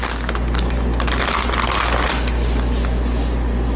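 Plastic sliced-cheese package crinkling and rustling as a slice is pulled out: a flurry of quick crackles for the first two seconds or so, then only a low steady hum.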